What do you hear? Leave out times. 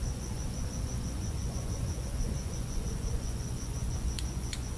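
Crickets chirping in a steady, fast pulsing trill over a low, steady rumble.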